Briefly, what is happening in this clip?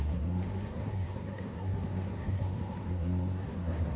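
Diesel dump truck engine working hard as it climbs a slick muddy slope, a steady deep drone.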